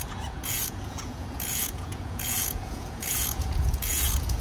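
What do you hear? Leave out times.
Ratchet wrench clicking in short bursts as it is swung back and forth on a spark plug socket, loosening a spark plug.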